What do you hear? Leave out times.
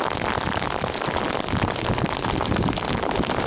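Hail pelting down in gusty wind, a dense crackling patter of hailstones striking close to the microphone.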